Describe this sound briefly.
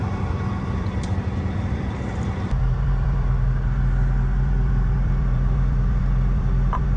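John Deere CP690 cotton picker running: a steady diesel drone with machine whir and a few faint clicks.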